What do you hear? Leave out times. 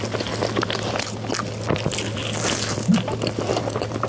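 Close-miked mouth sounds of eating soft cream cake.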